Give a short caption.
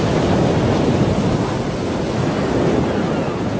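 Sea surf washing on a beach: a softer wash of waves.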